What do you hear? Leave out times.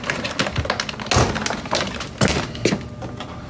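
Plastic packaging bags crinkling and rustling as they are handled and pulled off the back of a new dishwasher.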